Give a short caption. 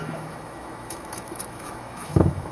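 Small clicks and knocks of parts and tools being handled on a workbench: an XT-60 connector clamped in the alligator clip of a helping-hands stand.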